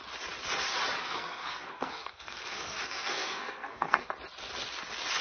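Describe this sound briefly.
A foam-laden sponge squeezed over and over in rubber-gloved hands in rinse water.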